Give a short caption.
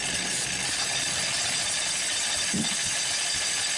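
Old stationary engine driving a cast-iron paint mill through a flat belt.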